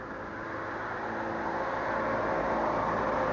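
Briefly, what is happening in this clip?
A vehicle passing by unseen.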